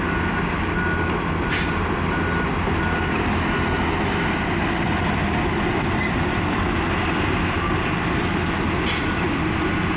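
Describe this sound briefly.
Diesel engines of heavy earthmoving machinery, a crawler bulldozer and a dump truck, running with a steady low rumble.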